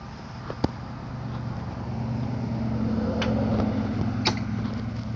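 A 2004 EZGO electric golf cart with a high-speed motor driving slowly over grass: a steady low hum that grows louder about one and a half seconds in, with a few sharp clicks.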